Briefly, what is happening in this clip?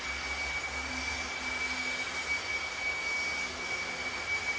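Floor grinders sanding the floor, running steadily with a high, constant whine over a rushing noise.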